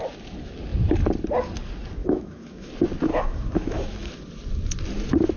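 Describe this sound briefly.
Olive branches rustling as olives are picked off by hand, with five short knocks spread through.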